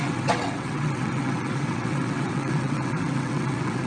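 Food processor motor running steadily, blending cashews and water into a nearly smooth cashew cheese sauce. A sharp click about half a second in.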